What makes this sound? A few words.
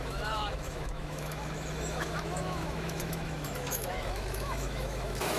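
skidder engine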